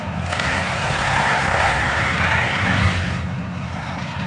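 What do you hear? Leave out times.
Rayco tracked forestry mulcher's diesel engine running steadily under load while its front mulching head grinds through brush and leaf litter.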